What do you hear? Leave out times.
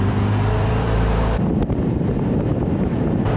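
Motorboat engine running steadily at speed, heard from inside the enclosed cabin, with rushing water and wind noise.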